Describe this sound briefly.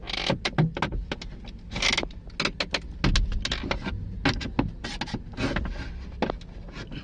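Flathead screwdriver prying at the plastic instrument-cluster trim of a Hyundai Elantra dashboard: irregular clicks and knocks of plastic and metal.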